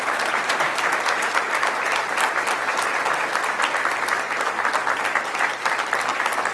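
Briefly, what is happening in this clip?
Audience applauding, a dense, steady clapping that holds for the whole stretch.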